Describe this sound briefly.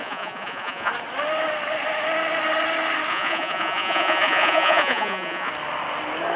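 Homemade brushless-motor RC catamaran running at speed: a steady electric motor whine over the hiss of water.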